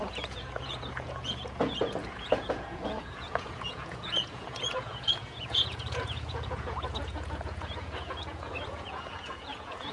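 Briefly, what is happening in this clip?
Many ducklings peeping constantly, with small splashes and dabbling as they swim in a shallow plastic tub of water.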